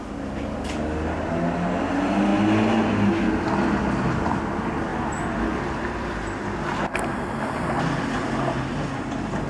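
Road traffic: a motor vehicle passes, its engine note swelling and then fading over a few seconds above a steady low traffic hum.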